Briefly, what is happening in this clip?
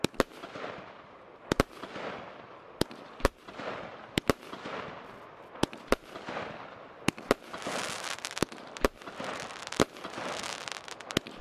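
Piromax PXC205 Boson 5in1 firework battery firing its 25 mm shots in quick succession.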